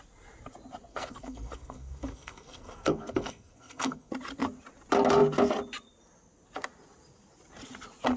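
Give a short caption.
Handling noises from a Philips Iridium street lantern's plastic housing being opened and its lamp holder worked by gloved hands: irregular clicks, knocks and rubbing rattles.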